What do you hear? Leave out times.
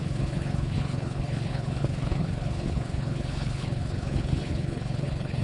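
Small wooden river boat's motor running steadily at a constant speed, heard from on board.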